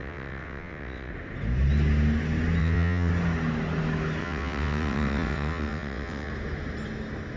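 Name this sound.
vehicle engine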